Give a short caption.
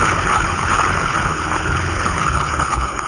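Honda TRX700XX ATV's single-cylinder four-stroke engine running low and steady as it crawls over rocks.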